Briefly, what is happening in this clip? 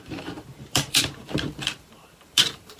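Plastic display bezel of an HP Chromebook being pried off, its snap clips popping free in a series of sharp clicks, about half a dozen.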